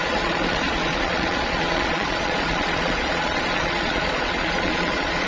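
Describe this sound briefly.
Band sawmill running steadily with no cut under way, a constant machine drone with several steady tones and no rise or fall in level.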